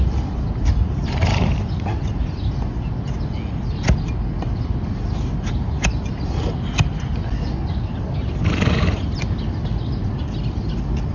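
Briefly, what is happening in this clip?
A farrier's large hoof blade cutting through an overgrown donkey hoof.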